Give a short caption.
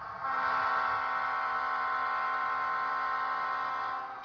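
Air horn of a sound-equipped model diesel locomotive, played through its onboard speaker.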